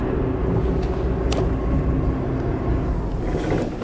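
Boat engine running with a steady low drone, with one sharp click about one and a half seconds in; the drone eases off near the end.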